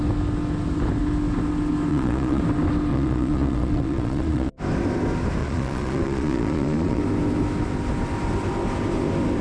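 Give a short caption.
Yamaha 300 hp four-stroke outboard running at speed with a steady drone, over the rush of water and wind as the boat planes.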